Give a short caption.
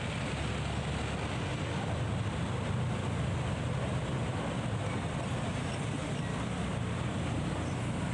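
A motorcycle being ridden: a steady low engine hum under loud, even wind noise rushing over the microphone.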